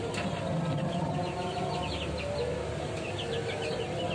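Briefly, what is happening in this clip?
Background birds chirping.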